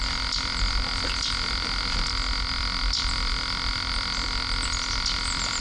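Frogs calling in a steady chorus, with short high chirps about every second or two, over a low steady rumble.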